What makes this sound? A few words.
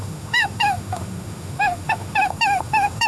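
animal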